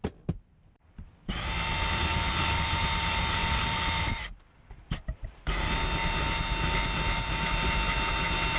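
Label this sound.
drill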